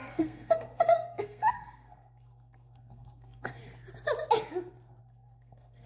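Two bursts of giggling laughter, near the start and about three and a half seconds in, while a French Bulldog/Boston Terrier mix licks and laps at whipped cream in a paper cup held to its muzzle.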